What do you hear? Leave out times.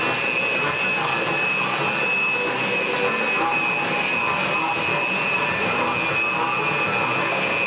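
Harmonica and acoustic guitar jamming a train boogie. The harmonica keeps up a steady, breathy, train-like chug over the guitar without a break.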